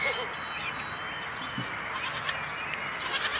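Goats bleating, a few short calls spread over a few seconds, over a steady outdoor hiss.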